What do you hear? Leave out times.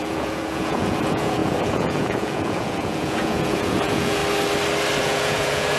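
Bobcat 863 skid steer's Deutz four-cylinder diesel engine running steadily.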